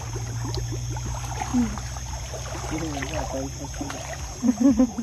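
River water trickling and lapping around a spearfisher standing in it at night, over a steady hiss and low hum. A few brief faint voice sounds come through, loudest near the end.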